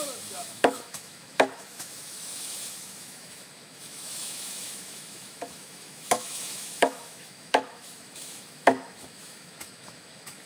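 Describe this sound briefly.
Repeated chopping strikes.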